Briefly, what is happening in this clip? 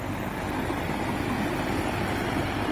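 Red Radio Flyer plastic wagon rolling over a bumpy grass lawn, its plastic wheels and body rattling and rumbling.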